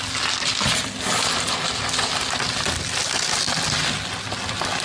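Plastic bubble wrap crinkling and rustling as a small chihuahua wriggles along a carpet inside a tube of it, with scattered sharp crackles.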